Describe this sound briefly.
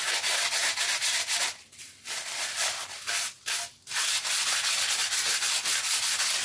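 Tissue paper rubbed rapidly back and forth over gold leaf to burnish it down, a fast run of rubbing strokes that stops briefly several times.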